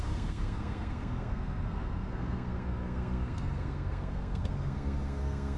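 Road traffic heard from inside a car stopped at an intersection: a steady low rumble of engines as cars cross and pull away ahead.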